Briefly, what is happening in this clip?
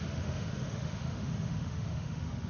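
Steady outdoor background noise: a low rumble under a constant hiss.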